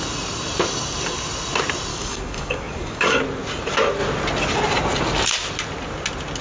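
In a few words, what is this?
wood stove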